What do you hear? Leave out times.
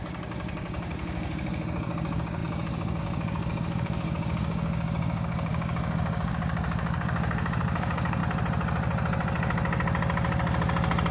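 Single-cylinder diesel engines of Kubota and Yanmar two-wheel hand tractors running steadily under load while tilling mud.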